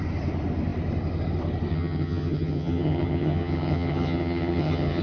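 Heavy construction machinery engine running steadily at constant speed: an even, low drone.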